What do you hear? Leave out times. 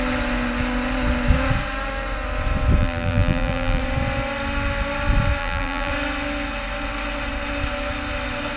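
DJI Phantom 3 Professional quadcopter's propellers buzzing in flight, a steady multi-tone hum whose pitch drifts as the drone manoeuvres.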